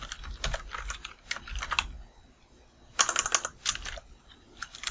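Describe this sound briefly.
Computer keyboard typing in several short bursts of keystrokes with pauses between them.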